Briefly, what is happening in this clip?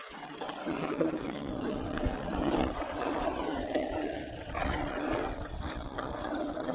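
Riding noise from an e-mountain bike on a dirt flow trail: tyres rolling over packed dirt and loose ground, with wind rushing over the bike-mounted camera's microphone and a steady low hum. The noise swells and eases with speed through the turns.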